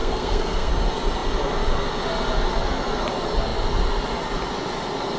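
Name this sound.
rocket stage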